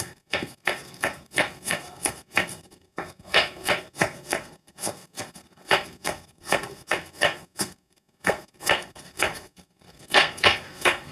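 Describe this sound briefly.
Kitchen knife slicing an onion on a plastic cutting board.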